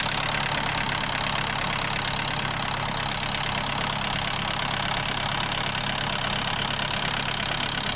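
Ferguson TE20 tractor engine running steadily at an even speed.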